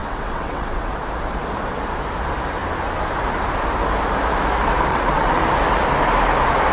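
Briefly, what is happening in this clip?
City street traffic: a steady wash of passing cars and other vehicles.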